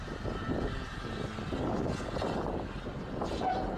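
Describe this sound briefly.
Peckett 0-4-0 steam locomotive chuffing as it pulls a train away.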